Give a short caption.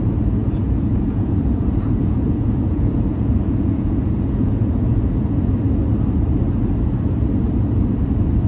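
Steady low rumble of an Airbus A320's engines and rushing airflow heard from inside the cabin while the jet descends to land.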